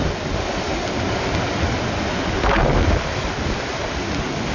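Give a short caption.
Heavy storm surf surging and breaking over rocks, with wind buffeting the microphone.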